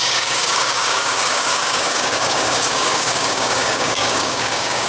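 Water hitting the hot oil and roasted vermicelli in a stainless steel pot, sizzling and slowly dying down as the mix is stirred with a wooden spoon. A single brief click about four seconds in.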